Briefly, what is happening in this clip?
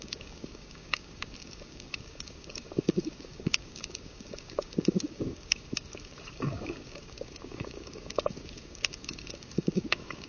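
Underwater coral-reef ambience heard through a camera housing: a steady crackle of scattered sharp clicks, typical of snapping shrimp, over a faint hiss.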